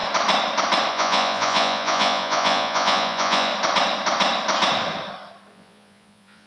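CPR chest compressions on a training manikin: an even run of clicks and thumps at about two a second, which stops suddenly about four and a half seconds in as the compressions end.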